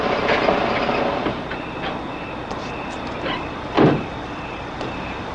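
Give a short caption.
A van's engine running as it pulls up.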